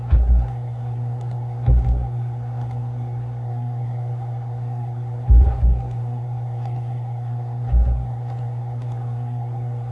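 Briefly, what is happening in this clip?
Steady electrical hum.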